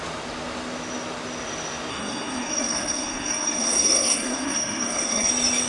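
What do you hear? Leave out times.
A diesel train in the station.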